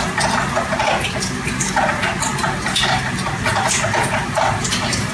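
Crochet hook working yarn: faint, irregular small clicks and rustles as single crochet and increase stitches are made.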